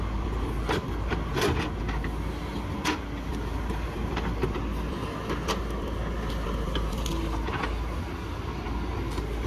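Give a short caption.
JCB 3DX backhoe loader's diesel engine running steadily with a deep rumble as the backhoe arm digs out tree roots.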